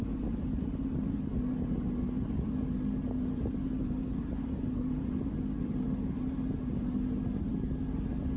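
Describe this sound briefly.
A boat motor running steadily at an even speed, a low, constant hum with no change in pitch.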